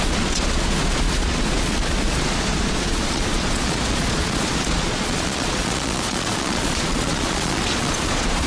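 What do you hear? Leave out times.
Steady heavy rain hissing.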